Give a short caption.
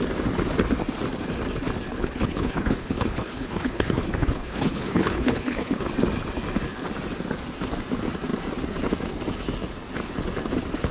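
A mountain bike being ridden over rough trail: a continuous rattling, crackling rumble from tyres and frame, dotted with many small sharp knocks.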